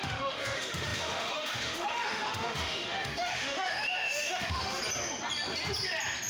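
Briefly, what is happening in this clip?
A basketball being dribbled and bouncing on a hard gym floor in a large echoing hall, under continuous chatter and calls from players and spectators.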